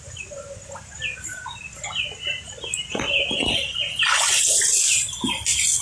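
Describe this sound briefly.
Small birds chirping here and there.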